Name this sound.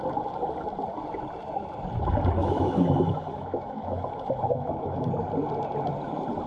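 scuba bubbles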